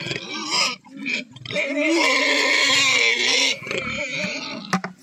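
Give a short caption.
Domestic pig squealing loudly in two long, shrill bouts, with shorter squeals and grunts between them.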